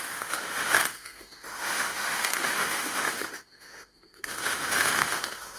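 Dry leaves, grass and thin bamboo stems rustling and crackling as someone pushes through dense undergrowth, in three bouts with a short pause a little past halfway.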